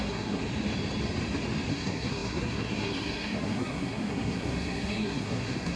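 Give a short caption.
Empty coal hopper cars of a freight train rolling past close by: a steady rumble of steel wheels on the rail, with a rapid run of clicks as the wheels pass over rail joints.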